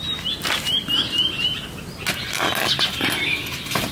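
Scraping and cutting strokes of a large river fish being worked against an upright curved boti blade, in short separate strokes, with a cluster of them in the second half. A bird gives a quick series of short chirps about a second in.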